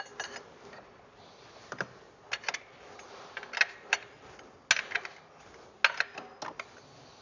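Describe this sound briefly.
Metal hand tools clicking, clinking and knocking against engine parts as a wrench is used to remove the guide bushing from the newly fitted high-pressure diesel fuel pump.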